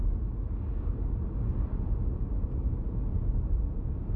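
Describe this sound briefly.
Steady low rumble of tyre and engine noise inside a moving car.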